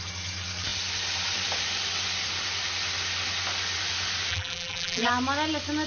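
Ginger-garlic paste frying in hot oil with whole spices, a steady loud sizzle, stirred with a slotted spoon. A voice comes in briefly over it near the end.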